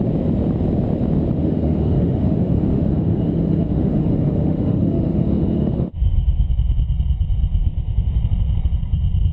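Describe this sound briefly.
Dirt bike engine running under load as it is ridden over sand, heard close up from a helmet-mounted camera.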